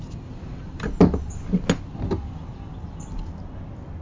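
Gloved hands working a pan of powdered gym chalk, with four dull thumps between about one and two and a half seconds in, the first the loudest.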